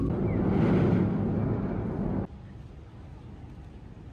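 Street traffic noise: a road vehicle passing, its rumble swelling about a second in. It cuts off abruptly partway through to a much quieter background hum.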